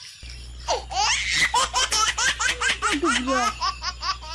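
High-pitched laughter: a fast run of 'ha-ha' bursts starting about a second in and lasting a few seconds, over a faint steady low hum.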